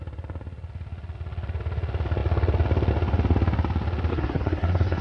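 An engine running: a low, steady rumble with rapid, even pulsing, growing louder about one and a half to two and a half seconds in.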